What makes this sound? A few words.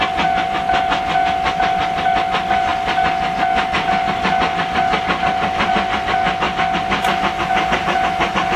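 steam train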